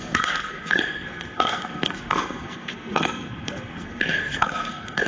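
Pickleball rally: the sharp pops of paddles hitting the hollow plastic ball, each with a short ring, about eight in quick succession at uneven half-second to one-second spacing.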